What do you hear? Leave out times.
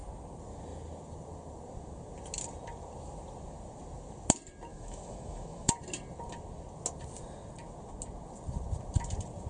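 A torque wrench and socket work an ARP head stud nut on the cylinder head, making scattered metallic clicks and clinks.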